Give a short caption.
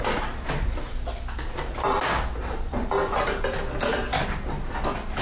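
Hands rustling and knocking about in a scooter's plastic front fairing while feeding a wire through.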